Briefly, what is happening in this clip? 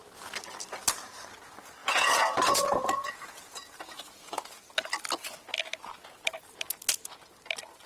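Light metal clinks and rattles of a charcoal barbecue grill being handled and put together, with scattered sharp clicks and a few brief scraping, rustling passages.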